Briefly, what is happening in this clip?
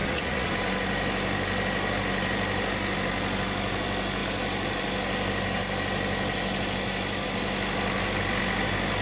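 Farm tractor's engine running steadily under load while it pulls a boom sprayer, a constant pitched drone.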